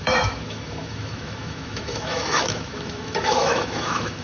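A spoon stirring thick mutton curry gravy in a metal pot, with one sharp clink against the pot at the start and scraping, sloshing stirring noises toward the end.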